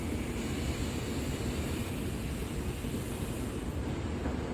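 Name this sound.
ambient noise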